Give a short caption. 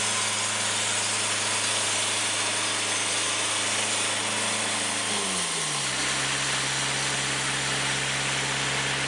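Wood-Mizer portable sawmill's engine running steadily.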